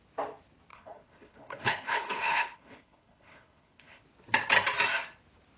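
Ceramic plates clattering and clinking as they are taken out and handled, in two main bouts about one and a half and four and a half seconds in, the first with a short ring.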